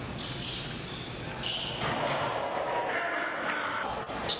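Basketball being dribbled on a hardwood gym floor, with short high sneaker squeaks and the talk of the crowd echoing in the gym, the voices swelling about halfway through.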